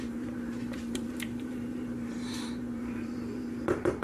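A steady low hum, then near the end a quick run of sharp knocks, about five a second, much louder than the hum.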